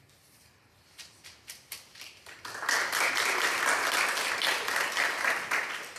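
Audience applauding: a few scattered claps at first, then a full round of clapping that starts about two and a half seconds in and tapers off near the end.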